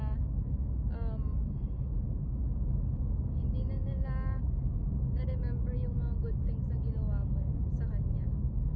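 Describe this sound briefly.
A woman talking inside a moving car, over the car cabin's steady low rumble of road and engine noise while driving.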